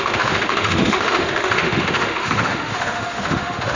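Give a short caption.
Swaraj 735 FE tractor's three-cylinder diesel engine running steadily as the tractor drives slowly through a groundnut field.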